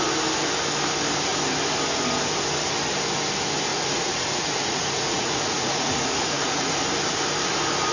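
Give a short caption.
Hitachi Seiki HG630 horizontal machining center running: a steady hum and hiss from the machine, with faint whines rising and falling as the axis drives move the spindle head.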